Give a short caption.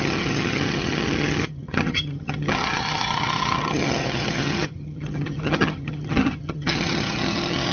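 Kubota mini excavator's diesel engine running steadily while it works at breaking a concrete block. The sound dips sharply several times.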